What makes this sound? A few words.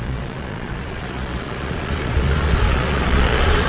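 background noise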